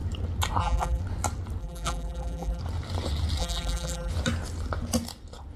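Eating sounds: chewing with scattered light clicks of cutlery against plates, and two sharper knocks about four and four and a half seconds in.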